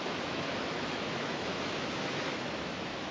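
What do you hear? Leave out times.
Ocean surf.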